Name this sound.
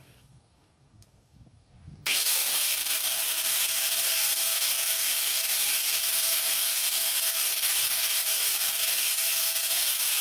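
power tool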